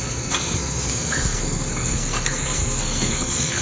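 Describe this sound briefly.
Meat sizzling on a tabletop barbecue grill plate, a steady hiss, with a few light clinks of spoons on metal bowls.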